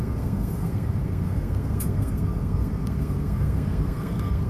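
Steady low rumble of cabin noise inside an Airbus A220-300 on approach, from its Pratt & Whitney PW1500G geared turbofans and the rushing air. A faint steady whine runs through it, and there is a single sharp click about two seconds in.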